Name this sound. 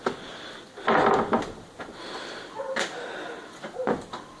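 knocks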